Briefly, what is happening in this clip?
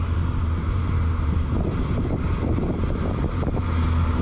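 Ventrac 4500Z tractor's diesel engine running steadily, driving a KX480 snowblower, with wind noise on the microphone.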